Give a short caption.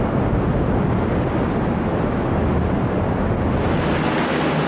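Steady rushing noise of sea water churning between two ships running close alongside, with wind buffeting the microphone.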